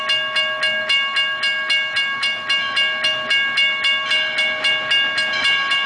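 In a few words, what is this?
steam whistle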